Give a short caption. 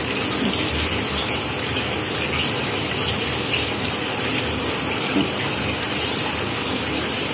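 Chicken roast sizzling steadily in its pot, an even continuous hiss.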